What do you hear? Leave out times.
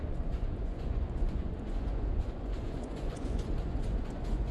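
Steady low rumble of city street traffic mixed with wind buffeting the microphone.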